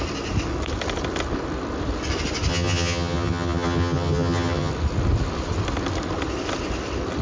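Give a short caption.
Wind buffeting the microphone as a bicycle rides along a wet road, an uneven low rumble over the hiss of the tyres on wet tarmac, with a few faint clicks.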